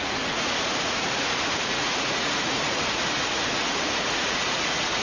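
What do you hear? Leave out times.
Loud, steady rushing of airflow over an onboard camera on a radio-controlled electric sailplane in flight, with the motor-driven propeller's faint steady whine under it.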